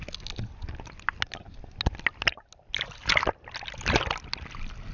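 Underwater water noise around a diving action camera: sloshing and gurgling with scattered sharp clicks and knocks, and two longer loud rushes of water about three and four seconds in.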